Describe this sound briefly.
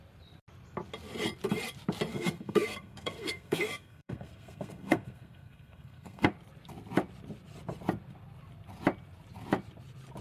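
Cleavers chopping raw pork on a wooden chopping block: irregular sharp knocks.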